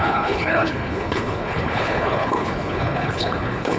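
Tennis rally opening with a serve: a sharp racket-on-ball hit about a second in, a fainter knock around two and a half seconds, and the loudest crack of a hit just before the end.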